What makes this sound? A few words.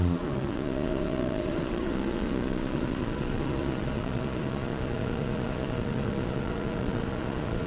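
car engine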